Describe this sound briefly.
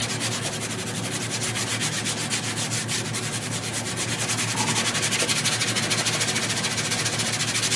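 Sandpaper on a hand sanding block rasping over body filler on a truck's patched body panel, in quick, even back-and-forth strokes. This is the shaping stage that levels the filler's rough spots.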